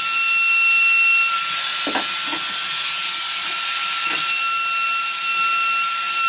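Steady high hiss with a thin, even whine running under it. A few soft knocks about two seconds in and again past four seconds, as pine rails are shifted on the workbench.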